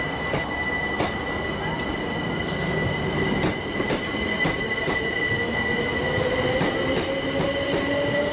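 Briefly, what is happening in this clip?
Southern Class 377 Electrostar electric multiple unit pulling away close by. Its traction motors whine, with a tone that climbs in pitch as the train gathers speed, over a steady high whine and a few wheel clicks on the rails.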